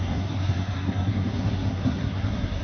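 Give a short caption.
Freight train of coal hopper cars rolling past, wheels clacking over the rail joints.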